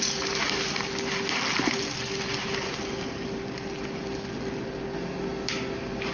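Dry muesli flakes poured from a box into a bowl on a kitchen scale: a light, crackly pattering rustle with a few sharper ticks, over a steady faint hum.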